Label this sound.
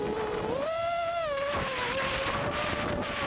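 RC car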